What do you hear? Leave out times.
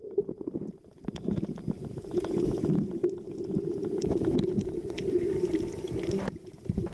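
Muffled underwater rumble with gurgling water and bubbles, as picked up by a camera's microphone below the surface. The sound breaks off briefly several times and comes back.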